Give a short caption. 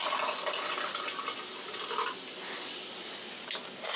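Carbonated energy drink poured from a can into a glass.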